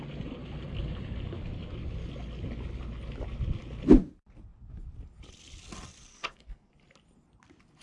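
Steady wash of water and wind noise, broken by a single sharp click about three and a half seconds in. After that it is quieter, with two short hissing swishes.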